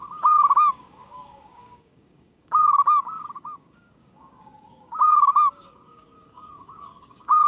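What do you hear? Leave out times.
Local zebra doves (perkutut) cooing.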